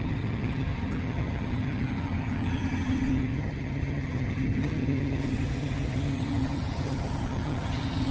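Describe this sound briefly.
Diesel engines of a skid-steer loader and a dump truck running steadily.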